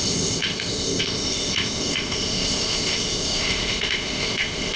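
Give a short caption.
Doenjang jjigae boiling in an earthenware pot.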